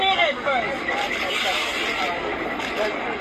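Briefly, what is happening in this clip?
A crowd of people talking and calling out over one another, with no clear words, over outdoor background noise.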